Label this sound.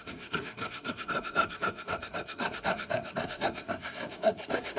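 hand scraper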